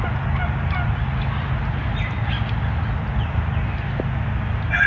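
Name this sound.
rooster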